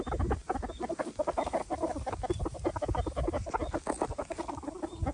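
Domestic chickens clucking softly and rapidly, with a few short high chirps.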